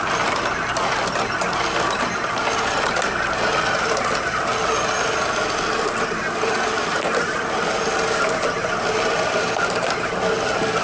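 iRobot Create robot's drive motors whirring steadily as it drives along a board, with a few sharp clicks along the way.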